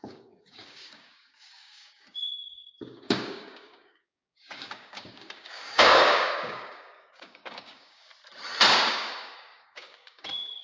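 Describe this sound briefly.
Cordless brad nailer driving nails into a new pine stair riser.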